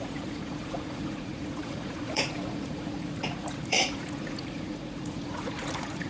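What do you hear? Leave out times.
Liquid pouring or trickling in two soft spells, with three sharp clicks like utensils or dishes knocking, over a faint steady hum.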